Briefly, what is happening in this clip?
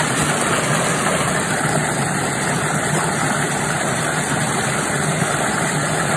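Steady rush of water flowing along a narrow concrete irrigation channel.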